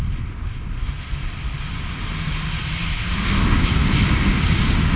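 Wind rushing over an action camera's microphone in paragliding flight, a steady low rumble that grows louder about three and a half seconds in.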